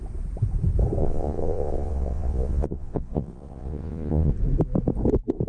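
Muffled underwater rumble of water moving against a submerged camera, with a series of sharp clicks and knocks from about two and a half seconds in.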